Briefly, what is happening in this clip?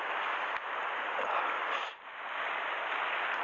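Surf washing against a rocky shore.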